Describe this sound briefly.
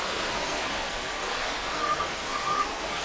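Ocean waves breaking gently on the shore.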